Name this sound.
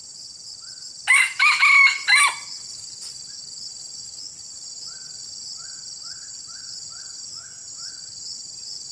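junglefowl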